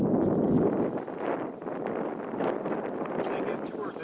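Strong wind blowing across the camera microphone: a loud, rushing noise that starts suddenly and is loudest in the first second, then carries on a little lower.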